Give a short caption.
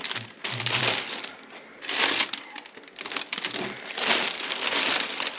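Cellophane bouquet wrappers crinkling and rustling in repeated bursts as flower bouquets are handled and pulled out of a plastic wheelie bin.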